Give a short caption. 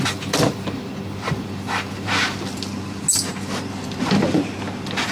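Metal folding camping table being collapsed: several separate clanks and rattles as its legs are folded, over a steady low hum.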